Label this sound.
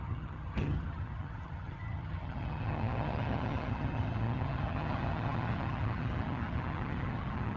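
ambient noise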